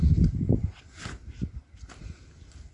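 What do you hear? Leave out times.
A spade digging into clumpy garden soil: scattered scrapes and clicks of the blade.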